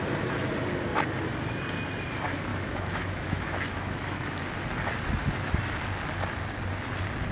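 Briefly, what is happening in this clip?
Heavy rain falling steadily on wet concrete, with scattered sharp drop ticks over a low rumble.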